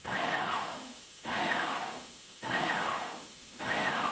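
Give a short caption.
Graco X5 airless paint sprayer spraying paint through its gun.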